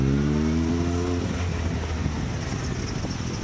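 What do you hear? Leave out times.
Motorcycle engine accelerating.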